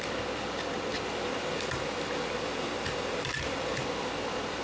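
Scattered light clicks and taps of a screwdriver and hands against the plastic chassis of a 1/10 RC car as the motor screws are loosened. The loudest is a short cluster of clicks about three and a half seconds in, over a faint steady hum.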